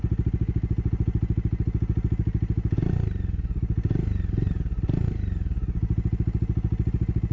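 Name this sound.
motorcycle engine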